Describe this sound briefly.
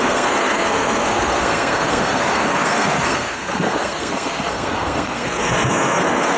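Small surf washing up on a sandy beach, the waves surging in and drawing back.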